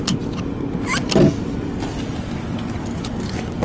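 A few sharp clicks at the start as the minivan's fuel filler door and cap are handled, then a steady noise with no clear pattern, and another click near the end.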